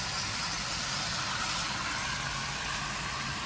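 Steady rain falling on a rooftop terrace, an even wash of noise.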